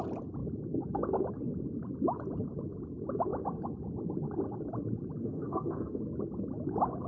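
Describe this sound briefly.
Aquarium water bubbling and trickling over a steady low rush.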